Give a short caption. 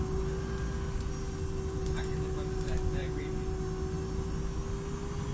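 Inside the cabin of a moving city bus: low engine and road rumble with a steady whining tone that dips and steps down in pitch a few times as the bus changes speed.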